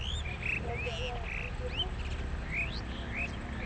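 Outdoor chorus of small animals calling: many short, rising chirps, several a second and overlapping, over a low steady rumble and a faint high steady whine.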